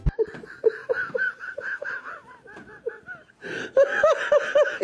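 A person laughing: a quick run of short repeated 'ha' sounds that gets louder a little over halfway through.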